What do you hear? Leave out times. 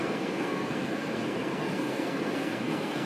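Running noise of a Taipei Metro train heard inside the carriage while it travels between stations: a steady rumble with a thin, steady high whine.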